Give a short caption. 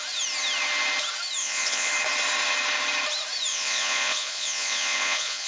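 Ryobi JM83K corded biscuit joiner running with a steady high whine, its blade plunged again and again into the edges of 3/4-inch red oak boards to cut biscuit slots.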